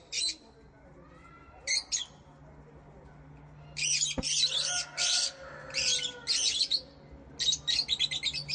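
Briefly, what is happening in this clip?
A flock of peach-faced lovebirds chirping: repeated bursts of rapid, high-pitched chirps.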